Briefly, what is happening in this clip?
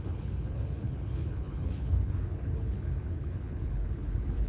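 Steady low rumble of the Vande Bharat Express electric train moving off, heard from inside the coach.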